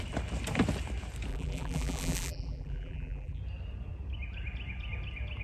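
Rustling with light knocks, as of movement through woodland undergrowth, cuts off abruptly about halfway through to quieter outdoor air. Over the last second and a half a bird calls in a quick run of short repeated chirps.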